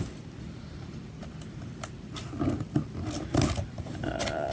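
Cardboard shipping box being handled and pried at by hand while opening it: scattered light taps and scrapes, with one sharper knock about three and a half seconds in.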